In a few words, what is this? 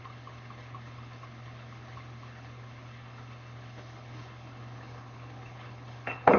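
pouring wine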